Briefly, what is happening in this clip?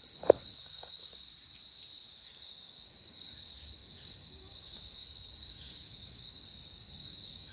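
Crickets trilling steadily in one high, unbroken chorus.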